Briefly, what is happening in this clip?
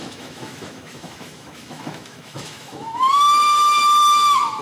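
Steam whistle of the 1873 vertical-boiler cogwheel steam locomotive No. 7 of the Rigi Railways.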